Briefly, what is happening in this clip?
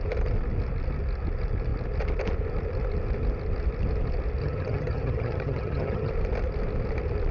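Wind buffeting and road noise picked up by a rear-facing camera mounted on a moving road bicycle: a steady low rumble with a continuous hum over it.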